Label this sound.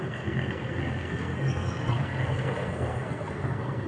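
car horn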